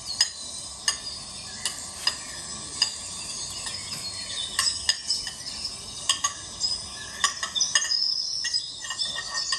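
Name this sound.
birds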